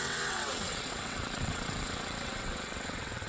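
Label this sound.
model airplane engine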